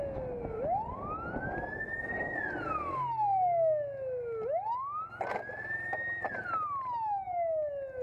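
Police car siren wailing, its pitch sweeping slowly up and down about every four seconds, over a steady low rumble.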